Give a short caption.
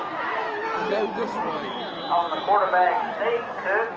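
Spectators yelling and cheering during a play.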